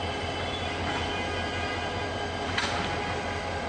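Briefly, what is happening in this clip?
Diesel locomotive running steadily as it is swung slowly round on a turntable.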